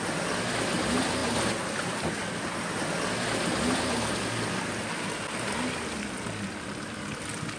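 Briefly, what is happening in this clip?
Toyota Hilux pickup's engine running as it crawls through wet mud, with wind buffeting the microphone.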